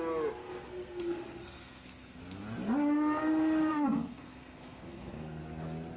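Cows mooing: a call at the start, a louder drawn-out moo about two and a half seconds in, and a lower, long call beginning near the end.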